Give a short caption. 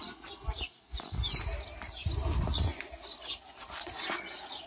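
Small birds chirping faintly and repeatedly.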